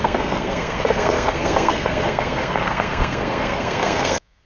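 Wind buffeting the microphone in a steady rumble, with a few faint clicks, cutting off suddenly near the end.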